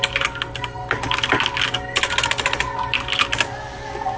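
Typing on a computer keyboard: irregular runs of quick key clicks, fairly quiet.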